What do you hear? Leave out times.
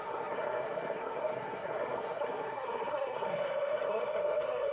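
Vertical milling machine running.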